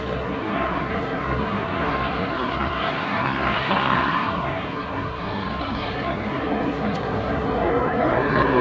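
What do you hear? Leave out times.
Twin-engine widebody jet airliner taking off at full thrust.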